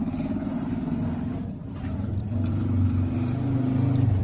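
An engine running with a low, steady hum that shifts slightly in pitch a little past the middle.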